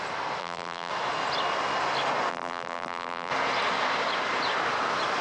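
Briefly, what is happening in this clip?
A works train rolling away into the distance, its wheels and coaches fading over the yard tracks, with high insect ticks chirping throughout.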